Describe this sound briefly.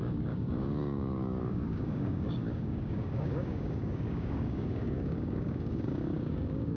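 Motorcycle engine running under way.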